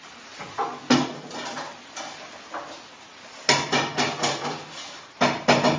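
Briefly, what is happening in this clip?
Foosball table being played: irregular hard clacks and knocks of the rods and plastic player figures, coming in quick clusters with short pauses between.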